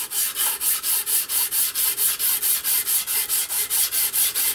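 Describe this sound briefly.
Abrasive paper wrapped on a small block rubbed back and forth along a steel knife blade by hand, in quick, even scraping strokes: hand-sanding the flat of the blade to a finish.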